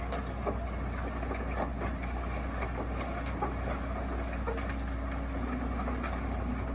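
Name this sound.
excavator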